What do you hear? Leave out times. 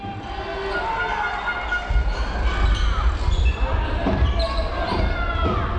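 A basketball dribbled on a hardwood court during play, with repeated bounces under short high squeaks and voices on the court.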